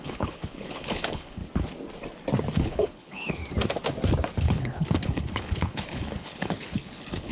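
Horses walking through brush on rocky ground: irregular hoof clops with branches scraping past. A brief high chirp comes about three seconds in.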